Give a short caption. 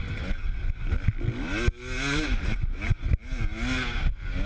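Dirt bike engine being ridden hard, its pitch climbing and dropping again and again as the throttle is opened and the gears change, over rough wind and rattle noise from the bumpy track.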